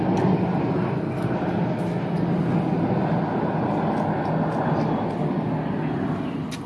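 A steady low engine rumble, easing off a little near the end.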